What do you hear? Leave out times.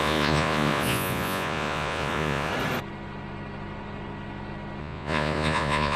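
John Deere loader tractor's diesel engine running steadily, heard from the cab while it pulls a feed wagon, with a steady whine over it for much of the time.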